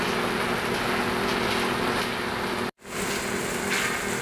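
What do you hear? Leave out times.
Asphalt plant machinery running steadily: the oil burner firing into the rotary drum gives a continuous hissing rush over a low hum of motors.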